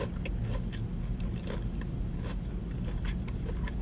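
Chewing a bite of crispy fried Korean cheese corn dog with the mouth closed: irregular soft crunches from the fried batter, over a low steady rumble.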